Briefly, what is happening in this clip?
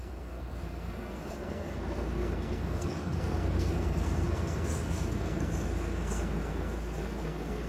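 A train passing close by.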